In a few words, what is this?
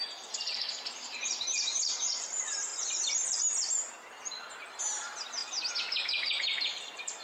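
bird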